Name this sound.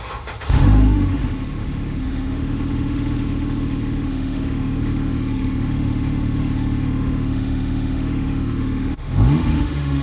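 car exhaust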